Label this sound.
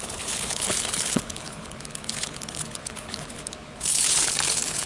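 plastic bag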